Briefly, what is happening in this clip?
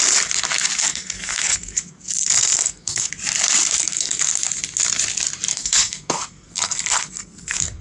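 Small clear plastic bag crinkling and rustling as it is handled, in irregular bursts.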